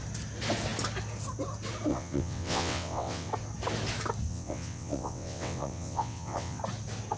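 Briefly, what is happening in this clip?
A flock of chickens clucking in short, scattered calls while feeding, with sharp taps of beaks pecking at the feed bowls.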